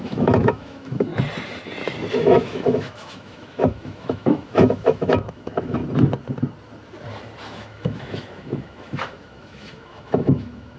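Fiat 500 steering column shaft being worked and wiggled into place in the footwell: scattered clicks and knocks of metal parts meeting, with rubbing in between.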